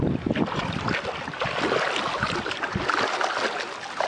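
Creek water splashing as a dog paddles and wades out of the shallows, a dense run of irregular splashes.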